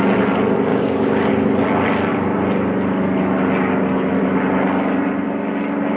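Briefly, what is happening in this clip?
Light helicopter flying low overhead.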